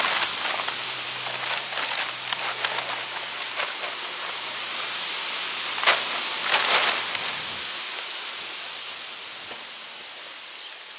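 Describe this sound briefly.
Cut grass clippings being shaken out of a lawn mower's grass-catcher bag into a paper yard-waste bag.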